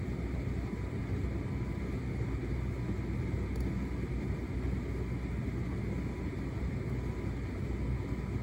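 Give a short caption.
Hotpoint SUTCD97B6PM condenser tumble dryer running a shirts cycle: the drum turning with the laundry tumbling, over a steady, even rumble of motor and fan.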